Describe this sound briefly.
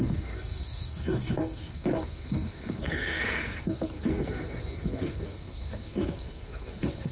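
Crickets chirring steadily in the grass, with scattered soft knocks and clicks from a dog mouthing a rubber ball against a metal pan.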